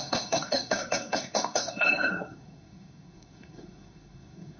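Wire whisk beating eggs in a glass mixing bowl, clicking against the glass about six times a second. About two seconds in, it ends with one loud clink of the whisk on the glass, which rings briefly, then all is quiet.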